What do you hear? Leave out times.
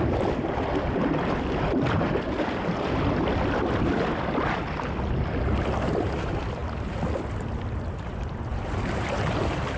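Rushing whitewater churning around a kayak running a class II rapid, with the splash of paddle strokes, swelling louder and softer as the boat passes through waves. Wind buffets the microphone.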